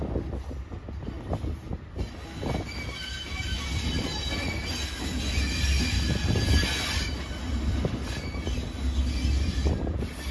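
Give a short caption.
Class 37 diesel locomotive 37403 arriving at the platform at close range, its English Electric V12 diesel engine running with a low rumble.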